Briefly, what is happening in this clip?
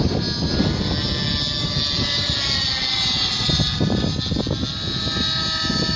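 Two-stroke nitro glow engine and rotors of a TSA Infusion 600N model helicopter running in flight, a steady whine that drifts slightly up and down in pitch as the helicopter moves, over a gusty low rumble.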